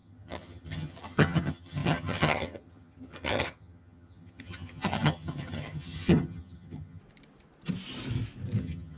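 Small clear plastic lure boxes being handled: irregular clicks, knocks and rattles as the boxes are picked up, turned over and moved about on a cabinet shelf.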